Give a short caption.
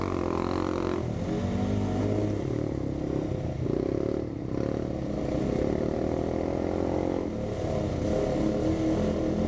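Single-cylinder engine of a 2015 Honda Rancher 420 ATV running under load on a muddy trail, heard up close from the machine, the revs rising and falling as it rides.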